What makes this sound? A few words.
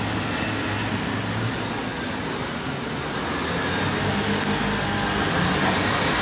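traffic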